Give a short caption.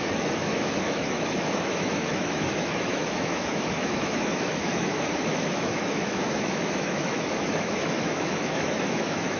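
Fast, shallow mountain river rushing over rocks in white-water rapids, a loud, steady sound of water.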